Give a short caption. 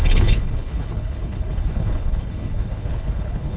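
Cessna 182's piston engine and propeller heard from inside the cockpit, a steady deep drone, with sudden shifts in tone where shots of takeoff, cruise and landing roll are cut together.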